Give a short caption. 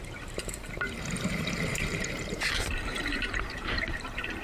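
Underwater sound through a camera housing.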